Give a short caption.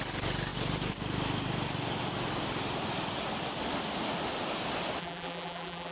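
Flash-flood water rushing through a rocky stream's rapids.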